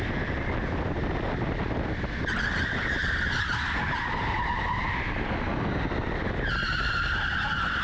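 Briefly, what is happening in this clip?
Electric go-kart heard from onboard while lapping: tyres squealing through the corners over a steady rush of driving noise.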